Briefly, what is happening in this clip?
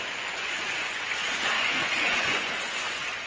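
Small sea waves lapping and washing over a rocky, pebbly shore, with some wind on the microphone.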